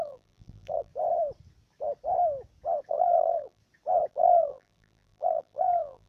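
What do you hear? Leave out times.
Spotted doves cooing close by.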